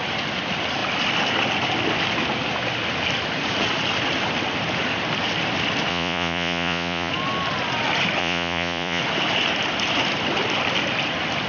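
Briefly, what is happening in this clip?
Shallow sea water washing and lapping around rocks along a rocky shore, a steady wash of water noise.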